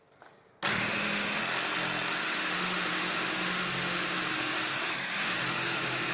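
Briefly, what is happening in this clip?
A cordless drill whirs, its pitch rising and falling with the trigger as it bores a starting hole through the plywood.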